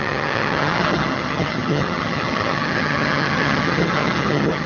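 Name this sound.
train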